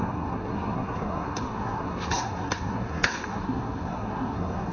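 Steady outdoor background noise with four sharp clicks or snaps, the loudest a little over three seconds in and another near the end.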